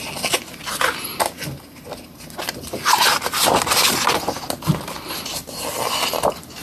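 Rustling and crinkling handling noise with scattered light clicks and knocks, the sharpest click a little past two and a half seconds in, as records and printed items from a collection are handled.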